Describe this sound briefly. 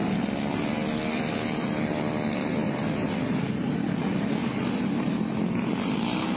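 A dense, continuous din of many motorcycle engines running and revving as a convoy passes along a road.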